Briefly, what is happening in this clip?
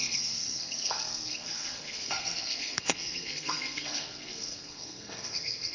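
A steady, high insect chorus of chirring that pulses slightly and runs unbroken, with a few short bird chirps.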